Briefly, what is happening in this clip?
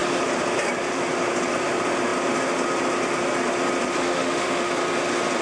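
Kalamazoo AH9AW automatic horizontal band saw running dry, its main drive and hydraulic motor going steadily with a held hum under the rasp of the blade cutting round steel bar.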